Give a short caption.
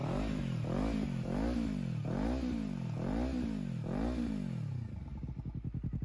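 Honda CBR250RR (MC51) parallel-twin engine running through an Akrapovič slip-on muffler. It idles.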